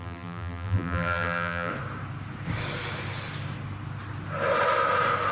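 A woman breathing audibly while exercising: three breaths, the second higher and hissier, the last, about four and a half seconds in, the loudest exhale.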